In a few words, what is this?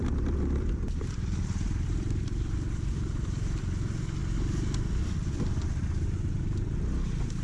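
scooter engine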